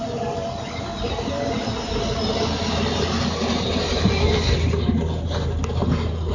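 Battery-powered ride-on toy Jeep's small electric motor and gearbox whining steadily as it drives over the grass, over a steady outdoor hiss, with a few light knocks near the end.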